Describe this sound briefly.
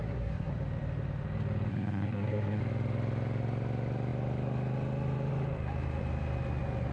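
Triumph Speed Twin 900's 900 cc parallel-twin engine under way, its note climbing under throttle and dropping back several times.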